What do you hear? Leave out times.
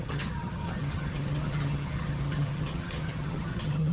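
Scattered light clicks and taps of a tape measure being handled and pulled out along the steel rail of a CNC router axis, over a steady low hum.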